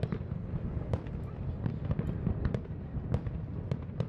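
Aerial firework shells bursting: about eight sharp bangs at uneven intervals, over a steady low background rumble.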